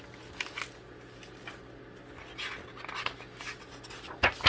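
A hardcover picture book being handled and its page turned: soft paper rustles and light clicks, with a louder rustle near the end.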